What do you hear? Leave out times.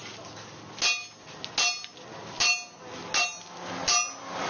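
Sledgehammer blows on a handled top tool held against a red-hot leaf-spring blade on an anvil.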